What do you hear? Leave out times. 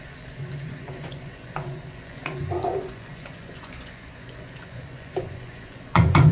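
Wooden spatula stirring thick tomato goulash in a cast-iron Dutch oven.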